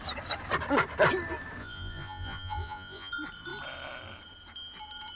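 Bells worn by sheep in a flock, clanking and ringing at several different pitches that overlap. A run of sharp knocks comes in the first second or two.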